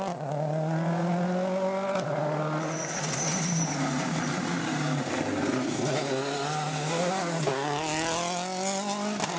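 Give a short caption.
Rally cars at racing speed one after another, engines revving up and dropping back through gear changes again and again, the sound breaking off abruptly a few times between cars.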